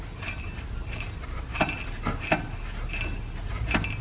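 Light metallic ticks, evenly spaced about every 0.7 s (six in all), each with a faint ring, over a low steady hum.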